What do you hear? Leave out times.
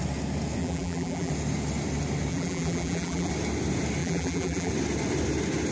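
Tracked combine harvester with a 76 hp Ashok Leyland engine, running steadily as it harvests, with a continuous machine drone.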